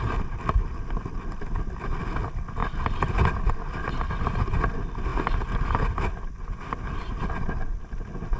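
Wind buffeting the microphone: a loud, uneven rumbling rush, with scattered small knocks and clicks through it.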